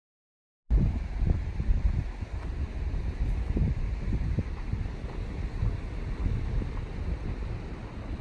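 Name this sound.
wind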